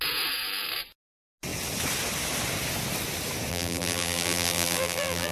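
Small waves breaking and washing on a beach, with wind buffeting the microphone, after a second of hissing noise and a brief dropout. A few short squeaky sounds come about five seconds in.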